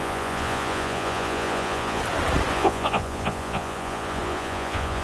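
Rain pouring down on a sailboat's cockpit and its canvas-and-vinyl enclosure, a steady, dense hiss.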